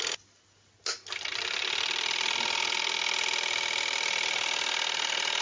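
Sekonic 8mm cine projector running steadily, then stopping abruptly as it is switched off. After a short silence a sharp click of its switch sounds, and the motor and film mechanism start up again and run up to a steady speed, now running in reverse.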